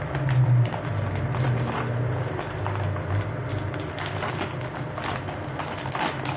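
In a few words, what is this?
plastic packaging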